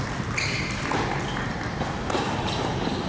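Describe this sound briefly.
Tennis ball being struck by rackets and bouncing on an indoor hard court, with the sharp hits echoing in a large hall over a low background of spectators.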